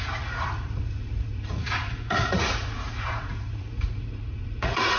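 Kitchen pans and dishes being handled: short scrapes and clatters, with a sharp knock near the end as the loudest sound, over a steady low hum.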